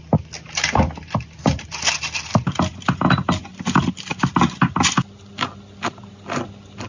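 Knife cutting through the crisp pan-fried crust of a cheese-filled potato flatbread: a dense run of crunching and crackling, thinning to a few lighter ticks near the end.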